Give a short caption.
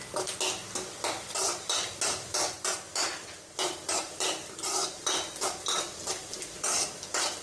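A steel spoon stirring and scraping cashews and coconut pieces frying in ghee in a metal kadai.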